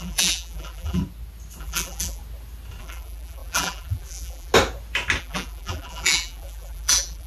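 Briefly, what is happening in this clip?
Screwdriver turning the spring-loaded mounting screws of a stock AMD Wraith Stealth CPU cooler on a motherboard. It makes irregular sharp clicks and taps.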